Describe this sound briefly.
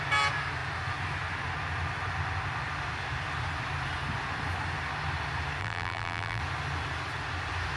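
Shantui DH17C2 bulldozer's diesel engine running steadily with a low rumble while it pushes dirt, other heavy machinery working alongside.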